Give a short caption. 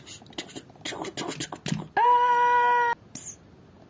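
Mouth clicks, made by a person imitating a horse's hoofbeats.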